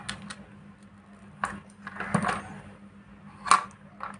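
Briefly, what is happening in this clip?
Irregular clicks, taps and light scrapes of wires and small switch parts being handled on a metal mounting plate.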